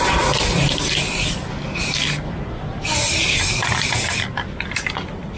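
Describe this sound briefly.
Aerosol spray can of clear coat hissing in three long bursts with short pauses between them as it is swept over the parts.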